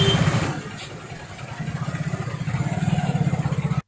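A motorcycle engine running close by with a rapid, even low beat. It eases off about a second in, then builds up again toward the end.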